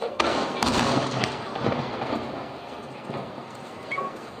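Aerial firework shells bursting: two sharp booms less than a second in, about half a second apart, then a long rumble that slowly fades, with a few smaller pops later on.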